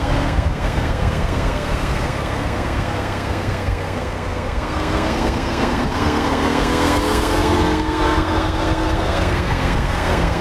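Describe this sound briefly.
KTM 890 Adventure's stock 889 cc parallel-twin engine under way, accelerating through the gears: its note climbs in pitch several times and drops at each gear change.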